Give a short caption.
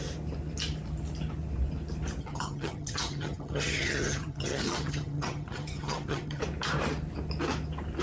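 Close-up eating sounds: chewing and slurping of soft nurungji (scorched-rice porridge) and salted seafood, with irregular light clicks of chopsticks and spoons against ceramic bowls and a stone pot.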